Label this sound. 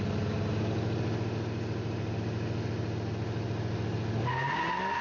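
race car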